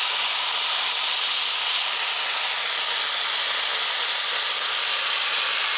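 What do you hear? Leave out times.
Cryojet dry-ice (CO2) blasting gun spraying continuously: a loud, steady hiss of compressed air and ice.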